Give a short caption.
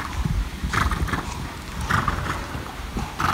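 Horse trotting under a rider on a sand arena: faint, muffled hoofbeats.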